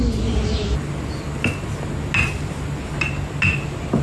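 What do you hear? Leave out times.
Kitchen utensils tapping on the worktop during food preparation.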